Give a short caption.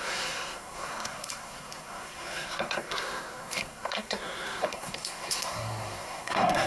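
Irregular metal clinks, knocks and rubbing as a lathe's electric motor is handled against the lathe's metal body and mounting bracket.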